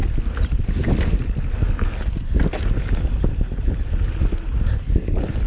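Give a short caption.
Mountain bike running fast down dirt singletrack: a steady low rumble of wind buffeting the chest-mounted camera's microphone and knobby tyres on the trail, with scattered clicks and rattles from the bike over bumps.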